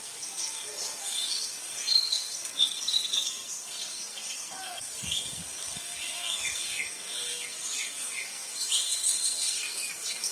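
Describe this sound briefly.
Small birds chirping and calling over a steady high hiss.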